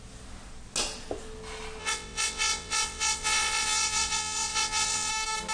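A 440 Hz tuning fork is struck with a sharp click about a second in and rings a steady tone. From about two seconds in, a paper strip in weak contact with the vibrating fork buzzes and rattles against it in rapid, irregular ticks, the paper–fork contact that gives rise to the undertone.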